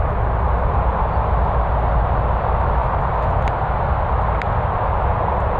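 Wind buffeting the microphone outdoors: a steady low rumble and hiss, with two faint sharp clicks about three and a half and four and a half seconds in.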